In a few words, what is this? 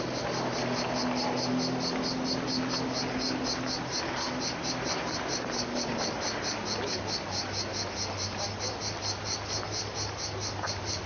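insect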